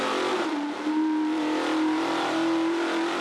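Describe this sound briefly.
GM LS3 6.2-litre V8 crate engine with Borla eight-stack individual throttle-body injection, running hard near 6,000 rpm on an engine dyno.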